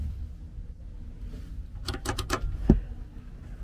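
New seat belt hardware being handled: a quick run of four or five sharp clicks about two seconds in, then a single duller knock.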